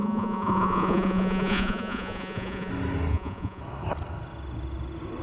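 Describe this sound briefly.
Dark horror score: low sustained drone notes that shift pitch abruptly, over a rumble, with a rising swell and a few whooshes.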